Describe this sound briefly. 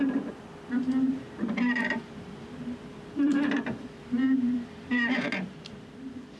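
A person's voice in short, indistinct phrases, over a faint steady hum.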